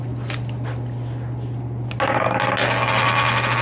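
Small plastic toy tire rolling on a hard tabletop, then rattling and wobbling down flat like a spun coin, starting about two seconds in, with a faint click before it.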